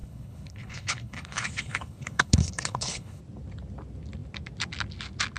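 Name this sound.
cat eating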